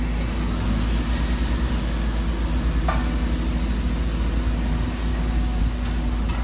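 Demolition excavator's diesel engine and hydraulics running steadily as its crusher arm swings, with one short knock about three seconds in.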